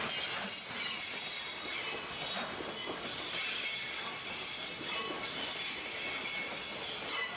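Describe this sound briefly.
Container freight train hauled by an EH500 electric locomotive rolling along the tracks, its wheels squealing at a high pitch over a steady rolling rumble. The squeals come and go in several tones.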